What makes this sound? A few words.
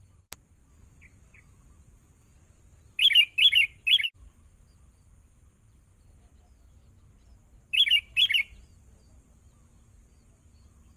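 bulbul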